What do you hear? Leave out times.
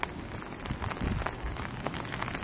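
Steady rain falling, with many individual raindrops ticking through the hiss.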